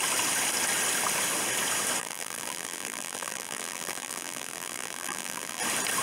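Shallow, rocky stream trickling over stones: a steady, light rush of running water with little low rumble.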